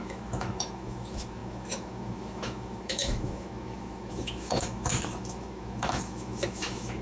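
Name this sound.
lock pick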